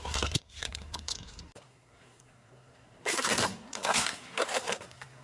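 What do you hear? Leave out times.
Several short takes of a car tyre rolling over small plastic objects, a fidget spinner and sunglasses among them, with cracking and crunching as they break. Between the cracks the car's engine runs.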